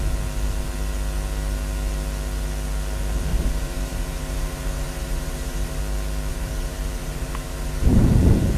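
Steady electrical mains hum from the recording line, a buzz made of many evenly spaced tones that holds unchanged. A brief low rumbling burst comes through about seven and a half seconds in.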